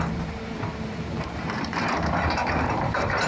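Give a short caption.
JCB excavator at work: its diesel engine running under the frequent irregular clatter, knocks and scrapes of the bucket and linkage working the ground.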